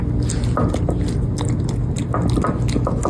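Domestic cat eating wet pâté food from a dish: faint wet chewing and smacking, with a few sharp clicks, the loudest about half a second in, over a steady low hum.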